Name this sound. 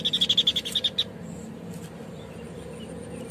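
babbler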